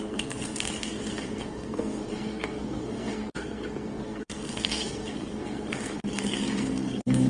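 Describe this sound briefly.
Close-up eating sounds: bites and chewing of a sauce-covered fried chicken sandwich and chicken finger, with wet squishy sauce sounds and scattered crisp clicks over a steady low hum.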